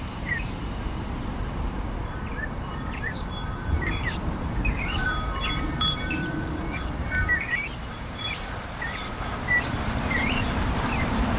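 Metal-tube wind chime tinkling: its tubes strike at irregular moments and ring on in clear, overlapping tones over a low, steady background hum.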